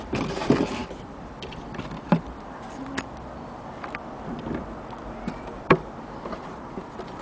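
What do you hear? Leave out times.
Scattered knocks, clicks and rustling from handling the wooden cabinet of an antique Willcox & Gibbs sewing machine and its hinged door.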